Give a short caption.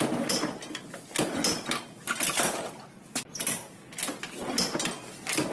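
Motorcycle kick-starter lever being kicked over again and again, each kick a clatter of sharp metal clicks from the kick-start mechanism.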